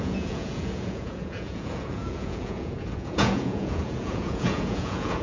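Freight train of trash-container flatcars rolling past: a steady low rumble of steel wheels on the rails, broken by four sharp knocks, one right at the start, one about three and a half seconds in and two more near the end.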